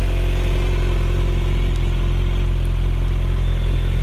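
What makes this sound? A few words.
motorcycle engine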